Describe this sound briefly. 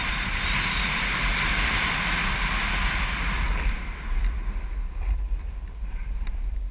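Wind buffeting an action camera's microphone while riding a snowboard downhill, with the board's edges scraping over the snow.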